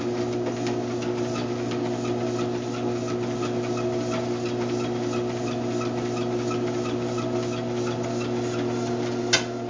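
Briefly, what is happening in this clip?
Motorized treadmill running with a steady hum while a German shepherd trots on the belt, its paws striking the deck in a quick, even rhythm. A few louder knocks stand out.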